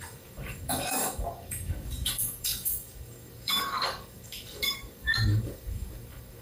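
Metal chopsticks and a spoon clicking and clinking against steel bowls and a steel serving tray as food is picked up, in scattered light taps, with a louder ringing clink about four seconds in and a duller knock a little later.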